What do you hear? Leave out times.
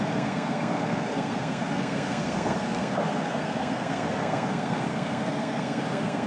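Cat 320C tracked excavator's six-cylinder diesel engine running steadily under load as it digs a trench and swings to load a dump truck.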